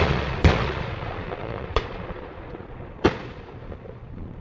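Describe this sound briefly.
Daytime aerial fireworks shells bursting overhead in an irregular string of sharp bangs, some in quick clusters, each trailing off in a rolling echo.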